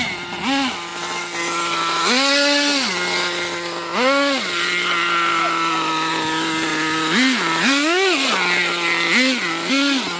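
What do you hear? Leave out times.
Radio-controlled monster truck's motor and gears whining, revved up and down in many short bursts over a steady whine.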